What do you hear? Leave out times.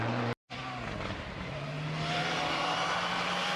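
Rally cars driving flat out on a gravel stage, one after another: each engine revs high, drops and climbs again through gear changes and lifts for corners. The sound breaks off abruptly several times as one car's pass gives way to the next.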